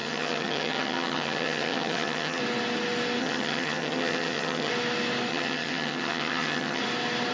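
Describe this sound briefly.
Stationary thickness planer, run through a phase converter, planing a board: a loud, steady machine whine with several held tones over the hiss of the cutter head.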